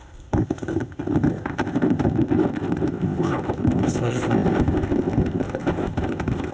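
Plastic bag full of hydrogel water beads crinkling as it is shifted over a plastic bucket, with small clicks and a few beads pattering into the bucket near the end, over a steady low hum.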